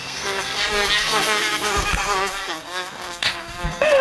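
A small hatchback's engine buzzing at high revs as it drives past, the pitch wavering up and down, with a sharp click near the end.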